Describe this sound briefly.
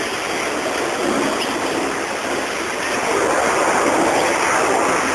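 Steady rushing of a river in flood, the high, fast brown water of the Rio Mannu.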